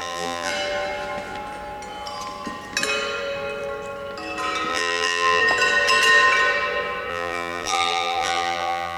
KADOC Chapel, Frederik Lintsstraat, Leuven, Belgium - Celeste Boursier-Mougenot Clinamen installation
Sound installation "Clinamen" by French artist Celeste Boursier-Mougenot in the chapel of KADOC research centre. The installation was part of the program for the Hear Here festival.